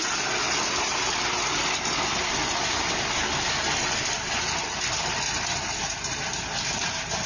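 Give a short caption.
A blade chopping red napier stems, about half a dozen sharp chops.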